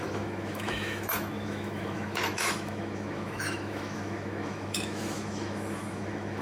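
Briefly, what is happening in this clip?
Kitchenware clinking: a drinking glass, teaspoon and ceramic bowl knocked and set down on a counter.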